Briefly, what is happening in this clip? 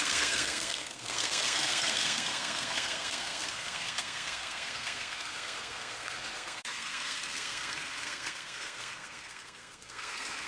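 HO scale model steam locomotive and its train running on sectional track: a steady metallic rattle of wheels and motor gearing.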